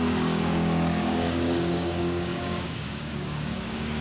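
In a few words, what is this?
motor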